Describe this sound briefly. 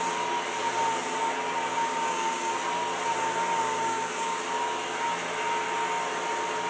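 Handheld rotary sander with a foam sanding pad running steadily against a surfboard's glassed deck, a constant high motor whine over a loud hiss.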